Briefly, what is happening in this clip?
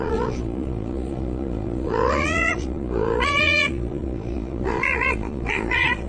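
A tabby cat meowing over and over: about a dozen short meows, many rising in pitch.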